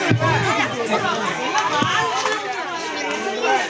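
A group of children's and young women's voices chattering and calling out over one another, no single voice clear.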